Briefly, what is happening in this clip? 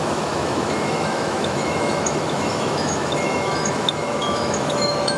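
A Koshi 'fire' (Ignis) bamboo chime swung by hand, its clapper striking the tuned rods inside.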